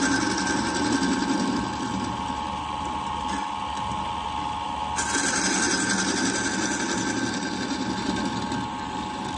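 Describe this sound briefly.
A wood lathe's motor runs with a steady hum while a hand-held turning chisel cuts into the spinning bamboo blank.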